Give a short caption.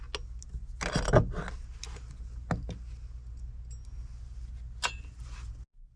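Metal hand tools, pliers and a cordless drill fitted with a hole saw, clinking and clattering as they are picked up and set down on the wooden top plate: irregular sharp clicks and clanks over a steady low hum.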